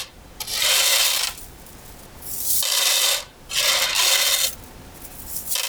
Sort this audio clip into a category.
Sound effects > Objects / House appliances